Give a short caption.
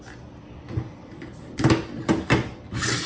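Hands handling and fitting 3D-printed plastic parts on a tabletop: scattered clicks, knocks and rubbing of plastic on plastic.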